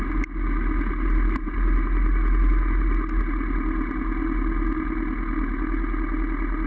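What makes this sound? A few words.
motorcycle engine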